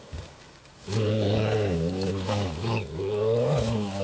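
A quarter horse groaning while rolling on its back in the dirt. One long, low, wavering groan starts about a second in and is loudest near the end.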